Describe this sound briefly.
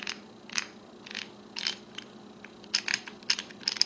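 Freshly cleaned and lubed Proto 5449 half-inch-drive ratchet clicking as its drive is turned by hand.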